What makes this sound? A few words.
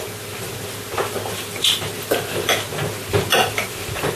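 spoon and bowl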